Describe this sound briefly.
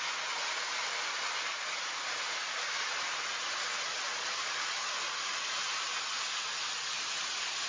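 O-scale tinplate model trains running on three-rail metal track: a steady rushing rattle of metal wheels on tinplate rails.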